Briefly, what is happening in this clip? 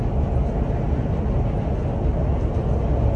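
Scania OmniLink city bus cruising at motorway speed, heard from the driver's cab: a steady low engine drone mixed with road and tyre rumble.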